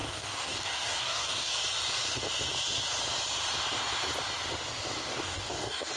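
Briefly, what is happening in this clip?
An Airbus A340-600's four Rolls-Royce Trent 500 turbofans at takeoff power as the airliner rolls past and away down the runway.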